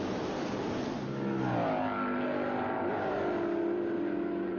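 A pack of sports-racing car engines running at speed. About a second in, one engine's pitch dips and climbs as it passes, then holds a steady note over the rest of the field.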